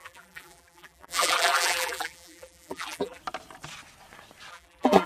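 Water poured from a plastic bowl into a large steaming metal cooking pot, splashing, loudest for about a second starting one and a half seconds in. A few light knocks follow, with a short louder clatter near the end.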